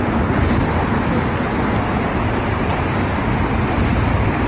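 Steady road traffic noise: an even rumble of passing cars.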